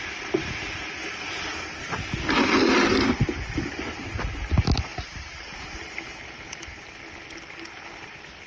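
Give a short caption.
Liquid nitrogen boiling under a plastic ice-cube tray.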